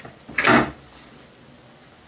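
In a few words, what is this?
teaspoon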